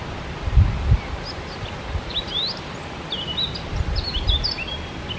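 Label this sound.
songbird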